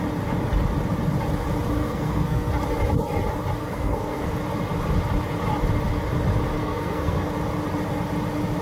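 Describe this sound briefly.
Fire engine's diesel engine idling with a steady low rumble and hum, with a couple of brief knocks.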